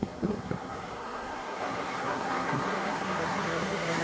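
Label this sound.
motorcycle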